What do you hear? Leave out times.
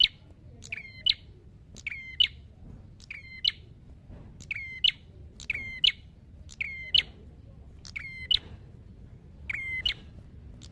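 Tailorbird calling.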